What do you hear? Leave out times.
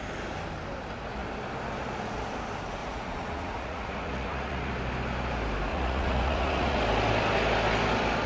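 Diesel buses and traffic passing close on a city street.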